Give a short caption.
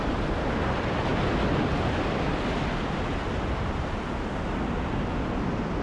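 Ocean surf washing steadily against the shore, with wind rumbling on the microphone.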